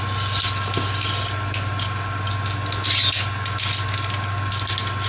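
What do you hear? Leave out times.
A plastic mailer crinkles as it is opened. Scattered small metallic clicks and clinks follow as an aluminium pen-style fishing rod and a mini spinning reel are handled and fitted together, a few of them sharper knocks.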